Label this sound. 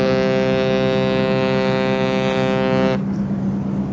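ship horn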